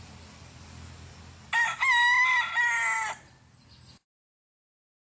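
A young rooster crows once, about one and a half seconds in. It gives a short opening note, then a long, loud call lasting about a second and a half, with a brief catch near its end. Before the crow a low steady rumble sits in the background.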